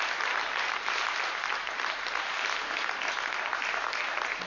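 Audience applauding, a dense run of hand claps.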